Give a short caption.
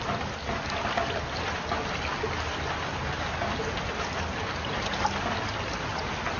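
Steady soft rain falling, with many separate drops ticking close by and water trickling.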